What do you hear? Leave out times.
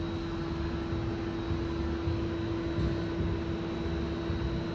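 Haas VF-2SS CNC vertical machining center running under power: a steady hum with one constant mid-pitched tone over a low rumble.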